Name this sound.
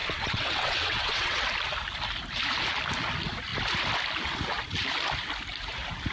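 waves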